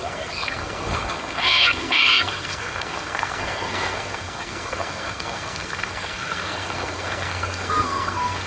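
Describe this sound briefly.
Sulphur-crested cockatoos screeching.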